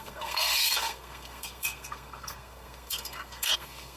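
Metal tableware being handled: a scrape about half a second in, then a few short clinks, from a spoon working in a stainless camping cup.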